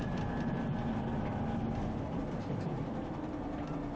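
Train running noise inside a moving passenger car: a steady low rumble and hum, with a few sharp clicks from the track.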